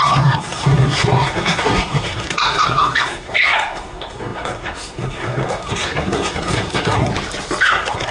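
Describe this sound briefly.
Nervous French bulldog panting hard and unevenly while being restrained.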